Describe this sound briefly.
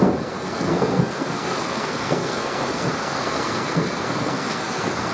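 Heavy downpour pouring steadily onto a flooded street, a constant hiss of rain.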